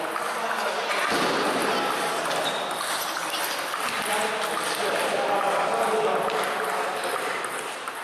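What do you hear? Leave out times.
Table tennis balls clicking off the table and bats in rallies, several tables at once, over a steady background of people's voices.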